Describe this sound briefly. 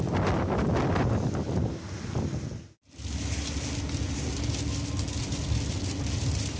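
Strong wind buffeting a phone's microphone in uneven gusts.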